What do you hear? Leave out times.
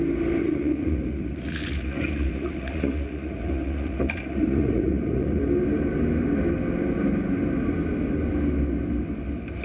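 Jet boat engine running steadily at speed, with wind and water rushing past.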